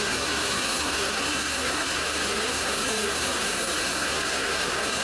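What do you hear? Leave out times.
Small electric pressure washer running steadily: a constant motor-and-pump hum under the hiss of the water jet spraying onto a concrete floor. It is pumping through a homemade high-pressure line made from ordinary garden hose.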